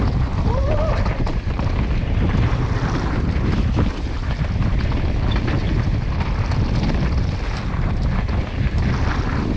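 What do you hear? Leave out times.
Wind rushing over a helmet-mounted camera's microphone during a fast downhill mountain-bike descent, mixed with the tyres rolling over a dirt trail and scattered knocks from the bike over bumps.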